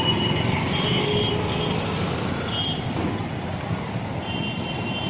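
Busy street traffic: auto-rickshaws and motorcycles running in a steady din, with several short high-pitched tones sounding over it now and then.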